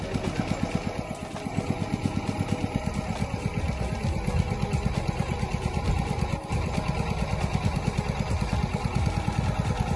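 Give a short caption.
Motorboat engine running steadily with a low drone.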